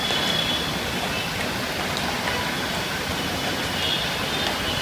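Steady low rumble and hiss of outdoor urban background noise, with a couple of faint clicks.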